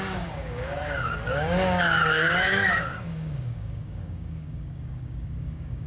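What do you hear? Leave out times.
McLaren Senna's twin-turbocharged V8 revving up and down while the rear tyres spin and squeal in a smoky doughnut.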